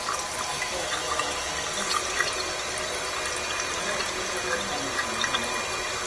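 Water running into a salon hair-washing basin: a steady hiss with small splashes, stopping shortly before the end.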